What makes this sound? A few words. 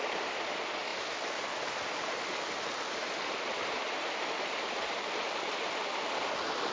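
waterfall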